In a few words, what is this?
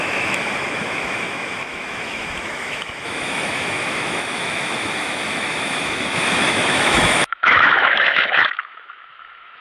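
river rapids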